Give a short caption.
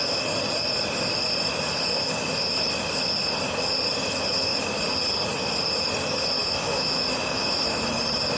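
Night insects, crickets, chirping.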